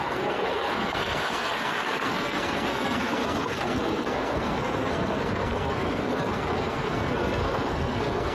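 Water gushing and churning steadily in a small concrete irrigation tank, with splashing as a person bathes in the flow.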